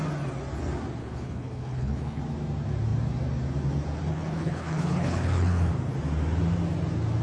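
Convoy of military armoured vehicles and jeeps driving past one after another, their engines running steadily and getting loudest about four and a half to six and a half seconds in as a vehicle passes close.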